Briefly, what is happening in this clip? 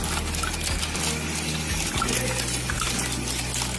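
Water splashing and dripping steadily in a small homemade cement tabletop waterfall fountain.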